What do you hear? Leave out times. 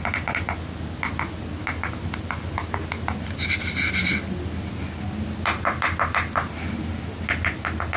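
Keys of a Rii mini X1 mini wireless keyboard being pressed in quick runs of faint clicks, several bursts of key presses one after another.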